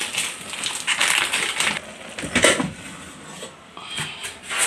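Crackly handling noises and scattered light clicks, with one sharper knock about two and a half seconds in.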